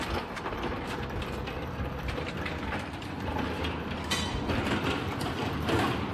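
A shop engine hoist and its lifting chains rattle and clink steadily while carrying an engine, with a couple of sharper metal clinks near the end.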